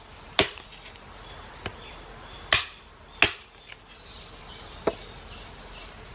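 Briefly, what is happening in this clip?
Hatchet chopping small firewood on a wooden block.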